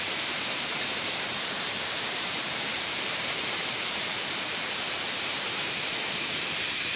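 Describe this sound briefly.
Dry-ice blasting gun firing a continuous jet of compressed air and dry-ice pellets, a loud steady hiss, as it strips limescale from an aluminium tread plate.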